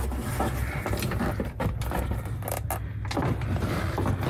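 A plastic wiring-harness plug being pushed and wriggled through a tight gap between plastic dash trim and the steering column: scattered light clicks and scraping of plastic on plastic.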